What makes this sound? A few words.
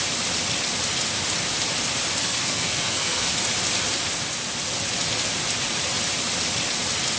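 rain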